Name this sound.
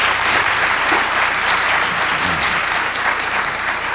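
applause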